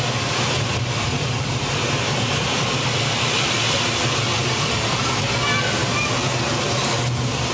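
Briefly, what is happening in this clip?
Steady rush of water from a simulated tropical rainstorm and waterfall in an indoor jungle exhibit, with a deep, even rumble underneath.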